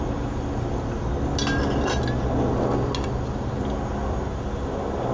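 A few light clinks and knocks of stemmed plastic wine glasses being handled and drunk from, mostly in the first three seconds, over a low steady hum.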